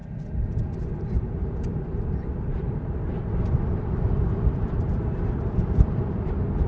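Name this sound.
road noise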